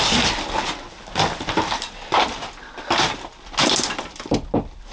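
A handful of scattered knocks and clunks, about five over a few seconds, from hand tools and demolition debris being handled in a stripped-out room.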